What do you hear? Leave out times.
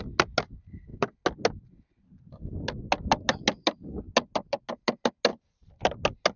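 Lead sheet being dressed in with a lead dresser.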